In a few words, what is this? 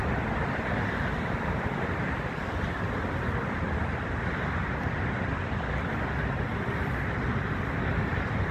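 jet engine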